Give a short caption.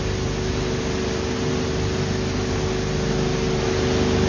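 Steady hiss and electrical hum with no other sound: the background noise of an old film transfer.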